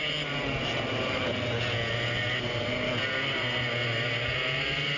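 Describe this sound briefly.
Swedetech HPV2 kart engine at racing speed, heard from on board, its pitch climbing on the straights and dropping off into the corners, over and over.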